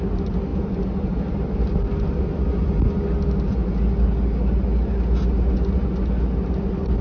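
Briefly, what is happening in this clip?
Inside the cabin of a 2001 Volvo B7R bus on the move: the steady drone of its six-cylinder diesel engine and road rumble.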